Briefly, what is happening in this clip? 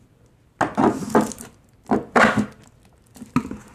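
Hands working a corrugated hose onto the plastic fittings of clear plastic air-bag feet: the plastic sheeting crinkles and the hose rubs, in a few short bursts of handling noise.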